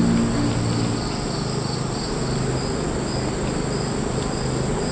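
Insect chorus of crickets chirping: a steady high trill with a regular pulsing chirp just below it.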